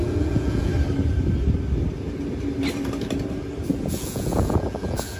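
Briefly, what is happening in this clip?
Tangara double-deck electric train running along the platform with a heavy low rumble and a motor whine that slides down in pitch.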